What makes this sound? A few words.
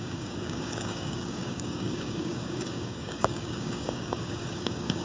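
ambient noise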